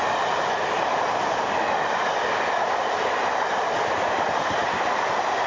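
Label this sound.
diesel train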